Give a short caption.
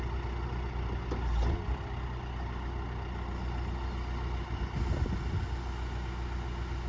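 John Deere 310C backhoe with its diesel engine idling steadily.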